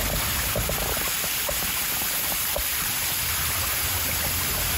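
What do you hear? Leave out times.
Gentle water lapping on a stony shore.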